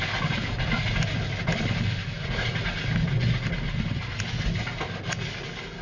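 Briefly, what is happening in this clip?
Wheelbarrow being pushed across a grass lawn: a steady rolling rumble and rattle, heard through a camera mounted on the barrow.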